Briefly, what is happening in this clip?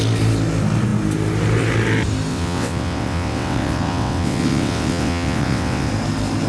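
Small engines of racing lawn mowers running steadily.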